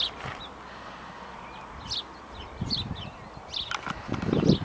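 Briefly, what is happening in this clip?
Small birds chirping outdoors, a scatter of short high chirps throughout.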